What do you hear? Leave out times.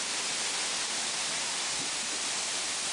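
Waterfall: a steady, loud rush of water pouring over a rock ledge and splashing onto the rock below.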